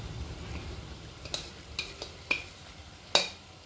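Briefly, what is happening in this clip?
A saucepan of water simmering over a gas flame, with a steady low rumble and faint hiss.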